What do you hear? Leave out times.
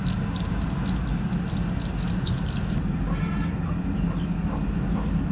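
Steady low mechanical rumble.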